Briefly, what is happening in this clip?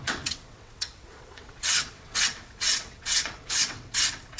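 Hand socket ratchet tightening the slide pins of a new disc brake caliper. A few loose clicks and knocks come first.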